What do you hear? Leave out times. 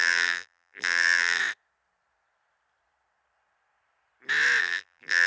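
A man imitating crow caws with his voice, hands cupped at his mouth: four harsh caws in two pairs.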